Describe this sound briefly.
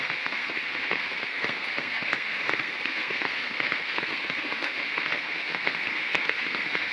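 Steady hiss of running and splashing water.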